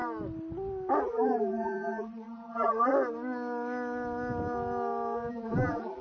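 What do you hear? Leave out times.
Two Saint Bernards howling together in long, overlapping howls: one voice holds a low steady note while the other wavers higher, with brief breaks for breath.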